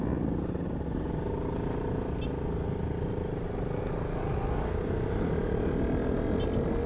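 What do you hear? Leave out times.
KTM motorcycle engine running as the bike rides off, heard up close, with other motorcycles' engines around it.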